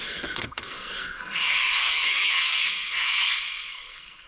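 Harsh, screeching bird calls in a few long bursts, with two sharp clicks just after half a second in.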